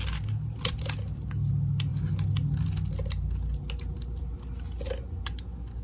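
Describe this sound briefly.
A knife blade shaving and cutting into a bar of white soap, with frequent irregular crisp crackles as flakes and chunks break away.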